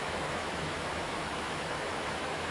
Swallow sounds, In the Viaduct below, The sound of water streams
Zoom H2n MS+ XY